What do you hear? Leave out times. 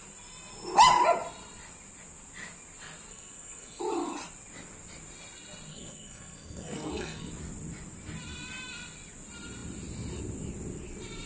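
Indian Spitz barking on guard, single sharp barks.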